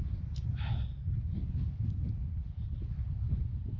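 Wind buffeting the camera's microphone, a steady uneven low rumble, with a brief rustle about a second in.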